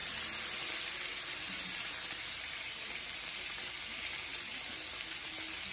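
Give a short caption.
Beef tenderloin steaks sizzling steadily as they sear in a hot cast-iron skillet.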